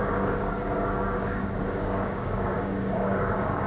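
Truck engine idling steadily, an even hum that holds the same pitch throughout.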